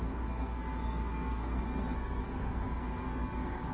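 Tobu 9050-series electric train standing at the platform, its equipment giving a steady low hum with a thin, constant high whine.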